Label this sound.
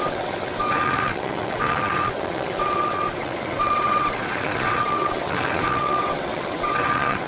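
reversing alarm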